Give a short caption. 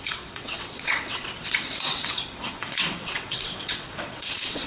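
A person chewing and crunching crispy deep-fried bone-in beef short rib. Sharp clicks of utensils on a ceramic plate come now and then.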